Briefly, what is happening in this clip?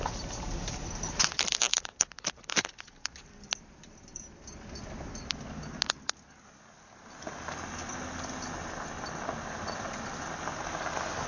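A vehicle driving slowly on a gravel road, its tyres crunching and crackling over the stones along with the engine and cab rattles.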